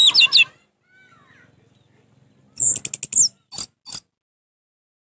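Orange-headed thrush singing: a short warbling phrase of high notes at the start, then after a pause of about two seconds a rapid run of high notes followed by two short single notes.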